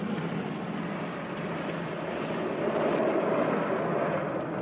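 Automatic car wash at work, heard from inside the car's cabin: spinning cloth brushes and water spray against the body and windows make a steady rushing, which grows louder about three seconds in.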